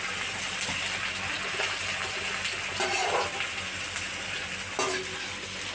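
Food sizzling in hot oil in a cooking pot while it is stirred with a spoon. A few sharp clicks of the spoon against the pot stand out, the loudest about five seconds in.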